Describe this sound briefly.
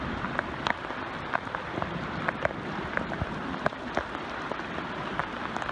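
Heavy rain and rushing flash-flood water.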